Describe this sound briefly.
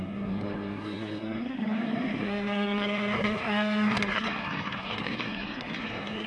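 Ford Fiesta rally car's engine revving hard through the course, its pitch climbing and dropping repeatedly through gear changes and lifts.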